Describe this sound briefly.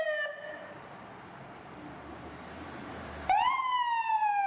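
Fire engine siren sounded in short bursts.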